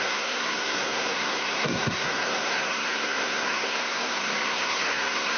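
Handheld hair dryer running steadily, blowing air through wet hair.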